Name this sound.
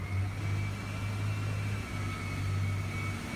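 garbage truck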